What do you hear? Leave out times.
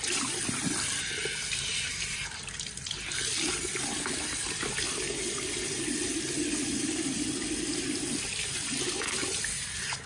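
Water from a salon shampoo-bowl hand shower running steadily through wet hair and into the basin as the hair is rinsed.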